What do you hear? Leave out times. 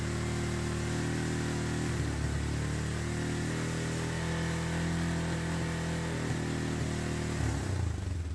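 2004 Suzuki Eiger 400 ATV's single-cylinder four-stroke engine running steadily at idle on a freshly rebuilt carburetor with a new diaphragm, idling a little bit high.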